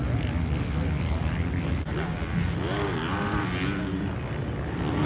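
Several 450cc motocross bikes racing round the track, their engines revving up and down as they accelerate and back off.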